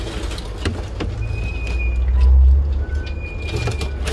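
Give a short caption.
A bird calling in short whistled notes at two alternating pitches, repeated several times, over scattered clicks and knocks and a low rumble.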